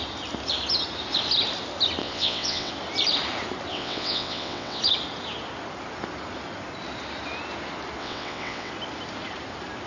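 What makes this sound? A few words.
bird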